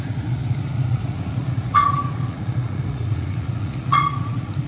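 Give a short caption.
Steady low rumble of a motor vehicle running.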